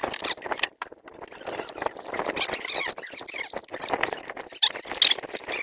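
Raw mutton pieces being washed by hand in an aluminium pot: water poured in from a plastic bottle at the start, then irregular wet rubbing and sloshing as hands work the meat in the water.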